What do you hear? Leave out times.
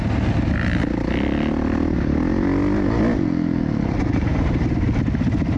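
Dirt bike engine running steadily under throttle on a trail, heard from the rider's own bike.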